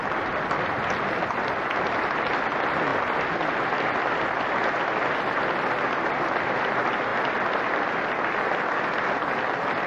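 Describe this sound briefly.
A large assembly applauding, a dense, steady clapping sustained throughout.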